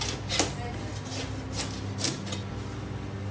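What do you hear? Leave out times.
A long knife cutting through a whole sea bream on a plastic cutting board.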